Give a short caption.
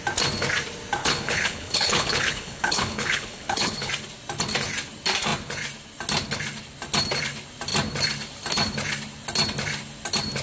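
Automatic 20 mm round steel bar cutting machine running.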